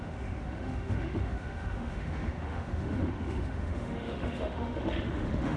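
Electric commuter train heard from inside the passenger car while running: a steady low rumble from the wheels and running gear, with faint voices in the second half.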